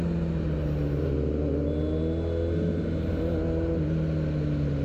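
Suzuki Hayabusa's inline-four engine running under way at a steady cruise, its note drifting slightly up and then easing back down.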